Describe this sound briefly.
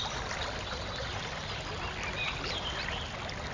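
Pork cubes simmering in their own juices in a pot: a steady bubbling and spattering with many small pops.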